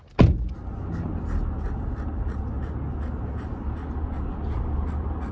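A sharp thump, then the steady low rumble and rush of a vehicle moving with a side window open: road and wind noise inside the cab.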